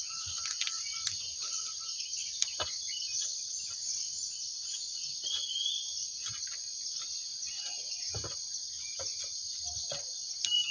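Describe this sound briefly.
Insects chirring steadily and high, with scattered short knocks and scrapes from a sickle blade worked against durian husks.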